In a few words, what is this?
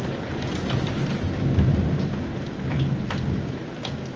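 thunder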